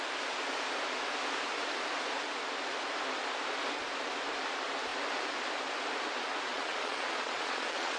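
Whitewater mountain river rushing over rocks in a steady, unbroken rush of water.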